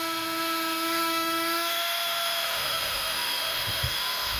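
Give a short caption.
Cordless drill spinning a wire brush against a rusty steel hatchet head to strip the rust.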